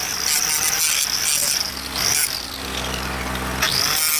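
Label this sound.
angle grinder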